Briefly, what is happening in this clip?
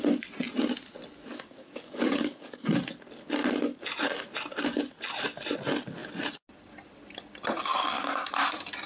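Close-miked crunching of hard ice being bitten and chewed, in rapid, dense crunches.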